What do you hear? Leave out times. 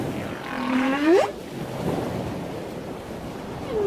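Two long, gliding animal-like calls over a steady rushing noise like surf.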